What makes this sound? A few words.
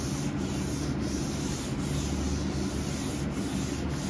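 rubbing pad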